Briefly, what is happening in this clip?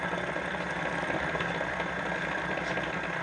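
Metal two-lobe fidget spinner whirring steadily on its bearing as it spins down, slowly getting quieter, with a few faint clicks along the way.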